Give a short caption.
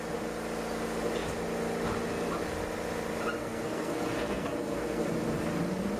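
Vintage electric tram (a Lisbon route 28 Remodelado car) running along its street rails, heard from on board: a continuous rumble and rattle of the car and wheels.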